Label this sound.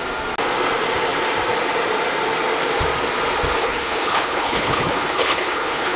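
machine hum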